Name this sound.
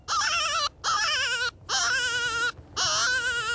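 predator call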